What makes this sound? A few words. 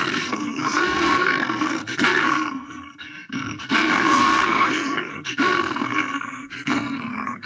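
bear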